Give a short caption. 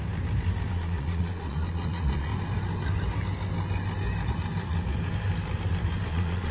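HMT 5911 tractor fitted with a 75 hp engine, running steadily under load as it drives a straw reaper harvesting wheat straw: a constant low engine hum over the rush of the machine.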